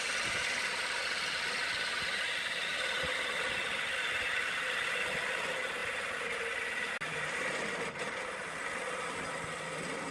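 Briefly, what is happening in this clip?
Gouge cutting a spinning cedar log on a wood lathe: a rasping scrape as shavings peel off.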